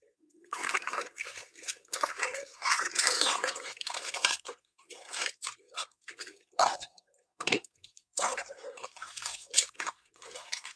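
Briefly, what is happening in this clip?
Hands swishing and lifting cauliflower florets in a plastic tub of water: splashing and dripping in irregular bursts.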